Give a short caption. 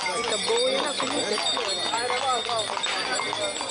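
A horse's hooves clip-clopping at a walk on a paved road, over the chatter of a crowd of people walking alongside.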